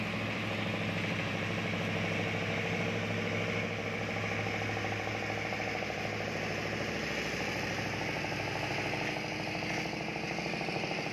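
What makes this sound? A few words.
truck engine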